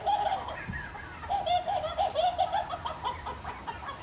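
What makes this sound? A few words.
laughter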